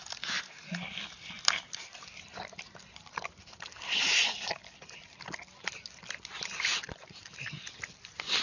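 Bull terrier eating wet minced meat from a stainless steel bowl: irregular chewing and lip-smacking with short clicks, and a longer slurp about four seconds in.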